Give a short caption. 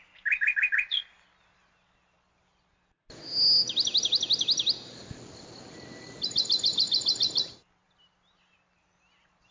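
Songbird singing.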